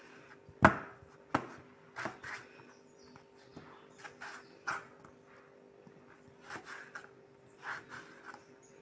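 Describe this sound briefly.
Kitchen knife slicing raw potatoes into chips on a cutting board.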